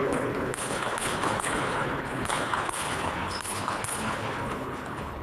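A string of sharp, irregular clicks, each with a short high ringing, over a faint steady hiss.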